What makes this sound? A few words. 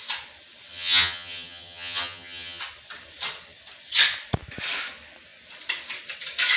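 trowel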